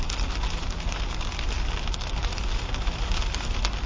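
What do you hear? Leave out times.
Rain hitting the windshield and roof of a 2010 Toyota Camry, scattered drop ticks over the steady low rumble of its tyres on the wet highway, heard from inside the cabin.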